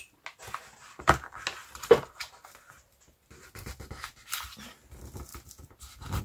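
Hands pressing and rubbing the paper pages of a small hardback children's book flat, with a metal rod pressed along the pages: soft rubbing and paper rustling with a few sharp taps, the loudest about a second and a half and two seconds in.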